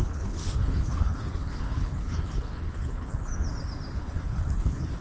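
Wind buffeting the microphone as a steady low rumble, with a songbird singing faintly in the background: a run of short, high chirps in the middle.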